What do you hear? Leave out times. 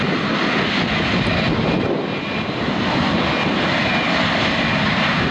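Emirates Boeing 777-300ER's GE90 turbofan engines running as the airliner taxis past.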